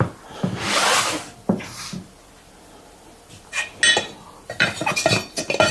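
Hand tools working the old rubber valve stem out of a steel mower wheel rim: a short scraping rub, then a run of sharp metallic clicks and clinks in the last few seconds.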